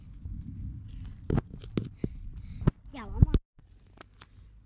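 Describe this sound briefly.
Wind rumbling on a phone microphone held by a cyclist while riding, with scattered knocks from handling the phone.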